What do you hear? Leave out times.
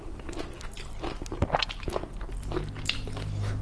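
A person chewing and crunching papaya salad and raw vegetables close to the microphone.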